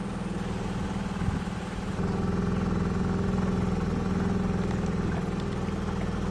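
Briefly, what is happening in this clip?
The boat's engine running steadily, a low even drone.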